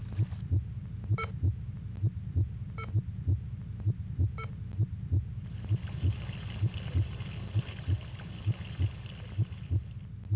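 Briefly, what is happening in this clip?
A steady heartbeat, low muffled thumps at an even pace, over a low hum.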